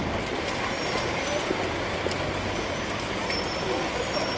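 Road traffic: a steady low rumble of idling vehicle engines, without any sharp or sudden sounds.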